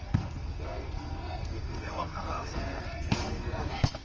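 A volleyball being struck by hand: sharp slaps about a third of a second in and again about three seconds later, with a third right at the end. Chatter from people around the court runs underneath.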